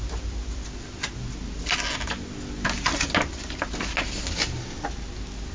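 Paper instruction booklet being handled and opened, its pages rustling and crackling in a run of short crisp bursts, over a steady low hum.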